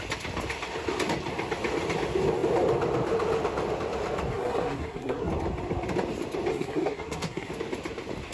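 Passenger train carriage running along the track, heard from the rear of the last car: a steady rumble of wheels on rails with a sharp clack every second or two as the wheels pass rail joints. Around the middle the rumble turns deeper as the wheels cross a steel girder bridge.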